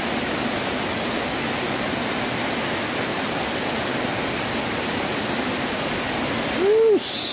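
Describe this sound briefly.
A small waterfall pouring over a stone weir into a pool: a steady, even rushing of water.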